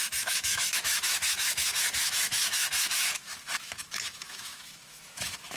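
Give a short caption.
Hardwood knife-handle slab sanded by hand, rubbed back and forth on a sheet of sandpaper in quick, even strokes, lightly sanding rust buildup and grit off the wood.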